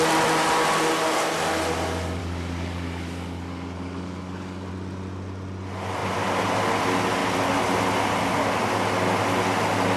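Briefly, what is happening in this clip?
Old Schlüter tractor diesel engines running under load as they drive forage harvesters chopping maize.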